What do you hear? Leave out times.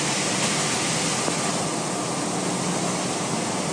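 Steady roar of molten iron pouring from a blast furnace spout into a hot-metal ladle, throwing sparks, mixed with the cast house's plant noise.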